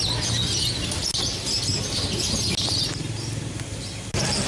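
Cats chewing dry kibble: crunching with a few sharp clicks, the loudest about a second in and near three seconds, over a steady low hum and faint high chirping.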